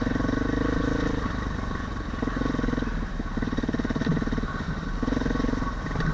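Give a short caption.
Off-road motorcycle engine running under a rider on a dirt trail.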